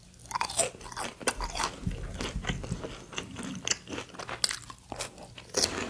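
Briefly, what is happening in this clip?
Close-miked biting and chewing of crisp, breaded Korean fried food (twigim) in the mouth: dense, irregular crunches and crackles.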